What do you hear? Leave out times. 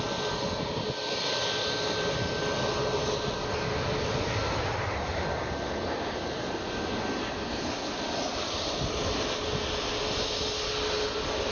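CFM LEAP-1B turbofan engines of Boeing 737 MAX airliners taxiing close by: a steady, loud jet whine and rush with several held tones.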